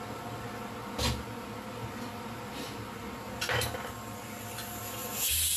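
Two knocks as things are set down on the counter, about a second in and just before four seconds, then a loud hiss of steam venting from a pressure cooker near the end.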